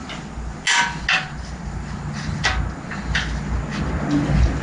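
Metal clinks of a hand tool working at a bicycle's rear axle: two sharp, ringing clinks about a second in, then a few fainter ticks.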